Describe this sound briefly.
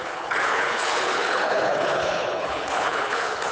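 Table tennis balls clicking at irregular intervals off tables and bats, with voices in the background.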